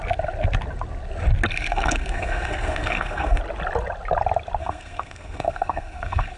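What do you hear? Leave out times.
Muffled underwater water noise on a camera in a waterproof housing: a steady low rumble with irregular gurgles and knocks.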